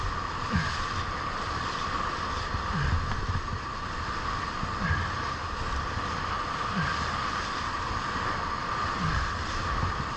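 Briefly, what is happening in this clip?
Whitewater of a breaking river wave rushing steadily around a surfing kayak, with irregular low thuds and wind buffeting the microphone.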